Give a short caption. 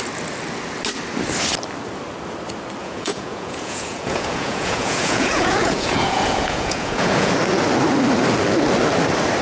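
Heavy canvas tent wall rustling and flapping as it is handled and hung from a vehicle awning.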